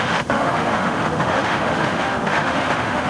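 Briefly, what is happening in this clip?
Ocean waves breaking and whitewater rushing close by, with wind buffeting the microphone: a steady rush of noise.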